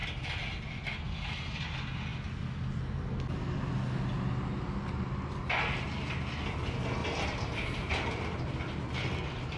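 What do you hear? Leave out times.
A vehicle engine running with a steady low drone. A few short clicks or knocks come over it.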